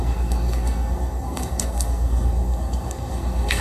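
Paper pages of a tag pad being handled and flipped open, giving soft rustles and small light clicks, the sharpest near the end, over a steady low hum.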